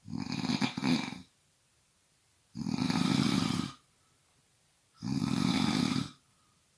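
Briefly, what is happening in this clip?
Snoring in a slow, steady rhythm.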